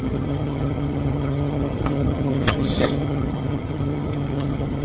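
Ten-wheeler truck's diesel engine running steadily under way, heard from inside the cab. The low rumble swells for a second or so around two to three seconds in, and a short hiss comes about three seconds in.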